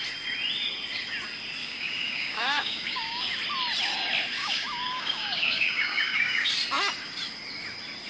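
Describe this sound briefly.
Several birds chirping and calling in short, repeated phrases, over a steady high-pitched whine.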